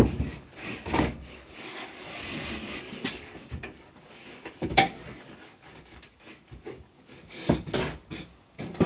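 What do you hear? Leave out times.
A heavy sheet of 5/8-inch Type X drywall knocking, scraping and rubbing against wooden framing as it is tilted up toward the ceiling. Irregular sharp knocks and thumps come between stretches of scraping.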